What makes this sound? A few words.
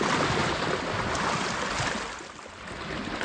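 sea water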